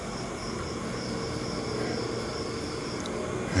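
Night insects trilling steadily in a high-pitched continuous chorus.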